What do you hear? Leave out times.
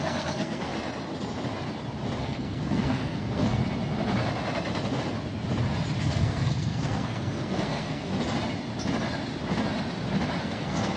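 Double-stack container train's well cars rolling steadily past: a continuous rumble of steel wheels on rail, with the clickety-clack of wheels crossing rail joints.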